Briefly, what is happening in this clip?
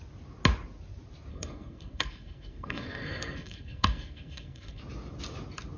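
Metal lock pick scratching and clicking in the keyway of an Assa Ruko lock as its pins are picked under tension: faint, irregular small clicks and scrapes, with a few sharper ticks scattered through.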